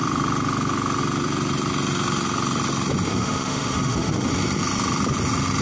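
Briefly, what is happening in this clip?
Hand tractor (turtle tiller) powered by a 12 HP Yamma single-cylinder diesel engine, running steadily under load as it churns through deep paddy mud.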